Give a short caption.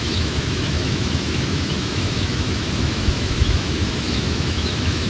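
Outdoor meadow ambience.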